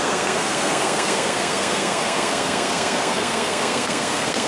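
Steady rushing of water, even and unbroken, with a couple of faint clicks near the end.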